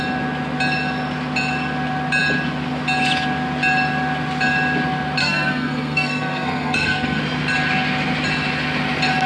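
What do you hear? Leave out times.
Southern Railway GP30 diesel-electric locomotive No. 2601 (EMD 16-cylinder two-stroke diesel) passing slowly with a passenger train, its engine drone steady. Over it.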